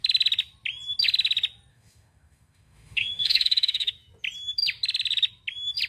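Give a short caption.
Female ashy tailorbird calling.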